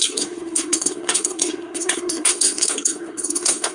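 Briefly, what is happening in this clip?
Workshop assembly sounds: metal parts and tools clinking and knocking.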